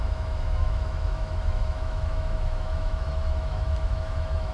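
Electric tilt actuator of a Quickie Q700-UP M power wheelchair running as the seat tilts back: a steady, even motor whine over a low hum.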